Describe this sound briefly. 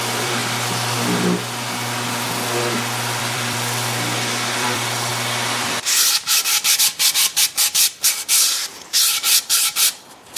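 Random orbital sander with a dust-extraction hose running steadily on wood.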